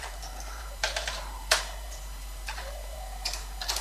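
A few scattered keystrokes on a computer keyboard, short clicks with the loudest about one and a half seconds in, over a faint steady hum.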